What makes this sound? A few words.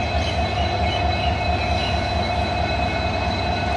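diesel locomotive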